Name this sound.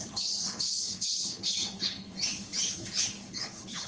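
monkey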